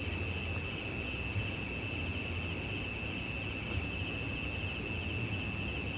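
Night insect chorus of crickets: a steady high-pitched trill with a lower steady trill beneath it and a softer chirp pulsing a few times a second.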